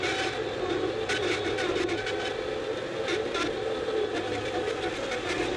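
Skid steer loader's diesel engine running steadily while the machine works a bucket of frozen dirt chunks, with a few short knocks or rattles from the machine.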